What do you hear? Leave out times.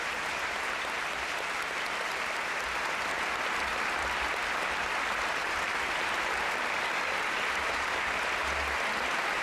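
A theatre audience applauding steadily throughout.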